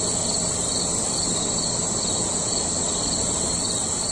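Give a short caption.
Crickets chirring steadily.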